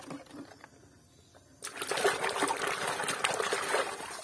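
A knock at the start, then from about two seconds in a hand swishing and splashing through a basin of soapy water, washing plastic toy vehicles.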